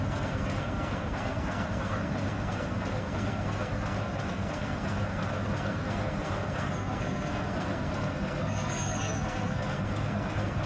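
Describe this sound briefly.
Diesel shunting locomotive's engine running steadily as it moves slowly up to the turntable.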